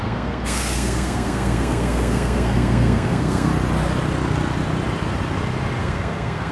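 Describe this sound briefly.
Street traffic with a large vehicle's low engine rumble.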